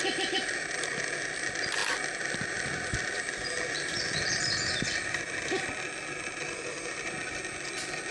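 Forest ambience: a steady high insect drone, a brief run of bird chirps about four seconds in, and two sharp clicks, one about two seconds in and one near the end.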